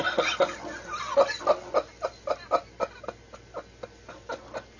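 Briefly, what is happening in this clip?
A person laughing: a drawn-out voiced sound.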